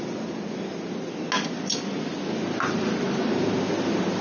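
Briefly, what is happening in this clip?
A die-cast Hot Wheels Datsun 620 pickup handled and rolled on a hard, glossy tabletop: a few sharp light clicks.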